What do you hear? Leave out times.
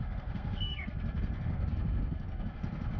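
The 20 hp Lifan engine on a homemade snow vehicle idles steadily while the vehicle stands still.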